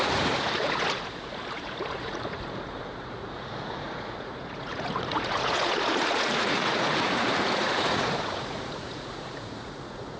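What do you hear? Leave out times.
Small waves washing up on a sandy beach.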